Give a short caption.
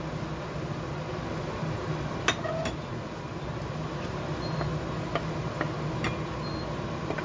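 Steady low hum, with scattered knocks and clinks of a wooden spatula against a nonstick frying pan.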